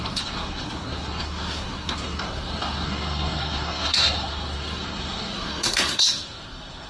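A few sharp clicks and small metal knocks from hands working on a gas water heater's valve fittings, a cluster of them about five and a half seconds in, over a steady background hum.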